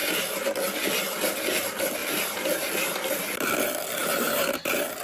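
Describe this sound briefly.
Hand-cranked ice shaver grinding ice into shaved ice: a few clicks.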